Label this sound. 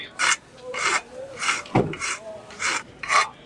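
metal file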